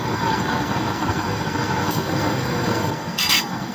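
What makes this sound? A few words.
stove burner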